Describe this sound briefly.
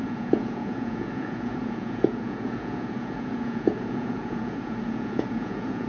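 Fireworks display.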